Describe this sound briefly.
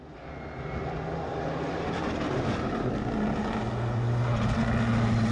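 Rally cars driven flat out on a tarmac special stage, the engine note climbing and dropping again and again through gear changes and corners as each car approaches, passes and pulls away.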